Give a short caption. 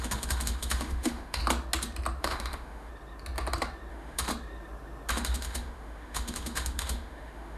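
Typing on a computer keyboard: quick runs of key clicks in irregular bursts, with short pauses between them.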